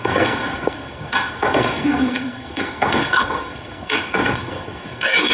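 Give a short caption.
Irregular thumps and clicks of a dog's paws landing and scrabbling as it leaps and spins around, in a small room.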